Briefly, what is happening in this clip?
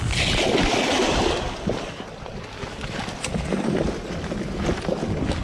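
Bicycle tyres rolling over rutted dirt with the bike rattling and wind buffeting the microphone.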